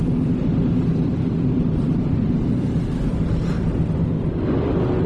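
Steady road and engine noise inside a moving car's cabin at highway speed. A steady hum joins about four and a half seconds in.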